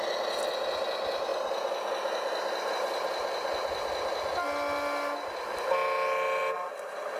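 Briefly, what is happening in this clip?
Large RC model truck running.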